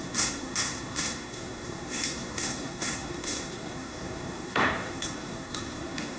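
Hand-twisted spice grinder grinding seasoning over a bowl, in a run of short grinding strokes about two or three a second. About four and a half seconds in comes a sharp knock, followed by a few light clicks of a spoon against the bowl as the mix is stirred.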